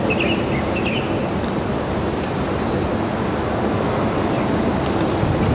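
Steady outdoor background noise with two short bird chirps about half a second and half a second in.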